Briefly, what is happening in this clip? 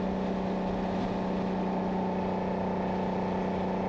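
Detroit Diesel 12V-71 two-stroke V12 diesel of a Kenworth W900A pulling a 40 ft container, running under load.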